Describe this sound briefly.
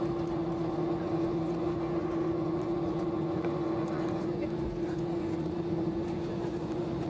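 Cabin noise of an Airbus A320-214 rolling and taxiing after landing: the CFM56 engines at idle give a steady rumble with a constant hum.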